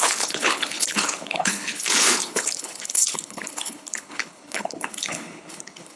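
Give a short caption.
Close-miked, wet chewing of spicy chicken pieces, with small clicks and smacks throughout.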